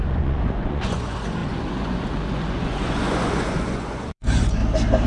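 Sailboat's inboard engine running steadily under motor, a low hum under wind and the rush of water past the hull. The sound drops out for an instant about four seconds in, then the engine hum resumes.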